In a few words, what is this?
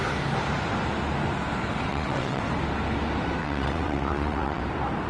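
traffic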